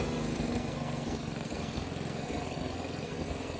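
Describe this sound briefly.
Petrol engine of a walk-behind tractor starting on starting fluid: a brief burst.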